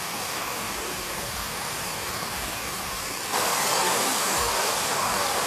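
Steady rush of water from a river's rapids or waterfall, jumping abruptly louder and brighter about three and a half seconds in.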